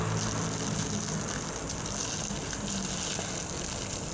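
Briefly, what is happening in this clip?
Thin plastic pouch crinkling faintly with soft scattered clicks as sauce is squeezed out of it.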